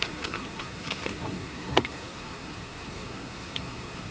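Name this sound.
handling noise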